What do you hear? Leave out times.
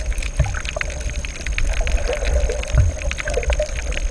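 Muffled underwater water noise heard through the camera underwater.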